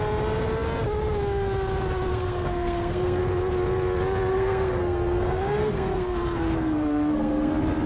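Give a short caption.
BMW S1000RR superbike's inline-four engine heard onboard at racing speed, revs falling under braking and climbing again out of the corners.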